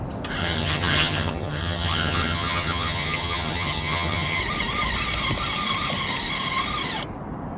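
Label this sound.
fishing reel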